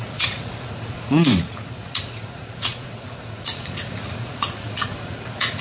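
Close-miked chewing and lip-smacking on chicken wings: scattered wet mouth clicks. About one and a half seconds in comes one short voiced 'mm' that rises and falls in pitch.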